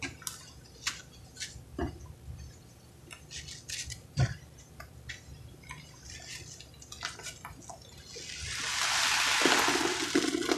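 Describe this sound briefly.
Soaked foam sponges squeezed and kneaded by hand in a basin of sudsy pine cleaner: wet squelching with many small crackles of bursting suds.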